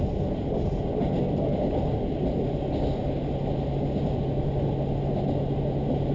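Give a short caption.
Diesel railcar running along the line, heard from inside: a steady rumble of wheels on rail and engine, with scattered small knocks.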